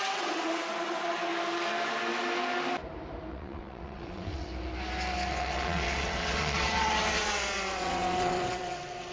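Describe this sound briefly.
Porsche 911 RSR flat-six race engine at high revs as race cars pass at speed, its pitch dropping sharply several times.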